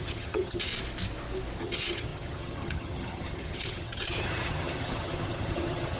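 Sheets of paper rustling and being handled in short spells, with a sharp click a little after four seconds in, over a steady low electrical hum.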